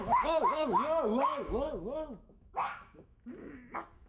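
A performer's voice giving a quick run of rising-and-falling yelps, about four a second, for about two seconds, followed by a few short, quieter sounds.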